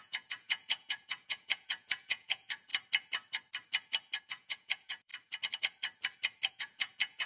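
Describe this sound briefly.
Countdown timer ticking like a clock.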